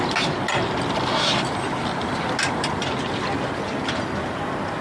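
A few sharp clicks and clinks of sailboat rigging hardware being handled on the mast: three in the first second, then two more about halfway through, over a steady background hiss.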